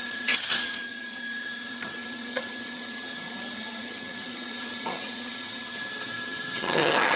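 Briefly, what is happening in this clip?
MIG welder laying a row of short tack welds on thin MGB front-valance sheet steel.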